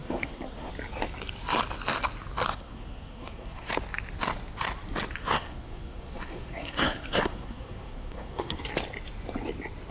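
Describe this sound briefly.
A person biting into and chewing the raw kernels of a freshly picked ear of maize: a run of crisp, irregular crunches.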